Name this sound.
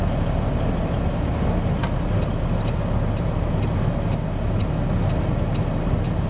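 truck engine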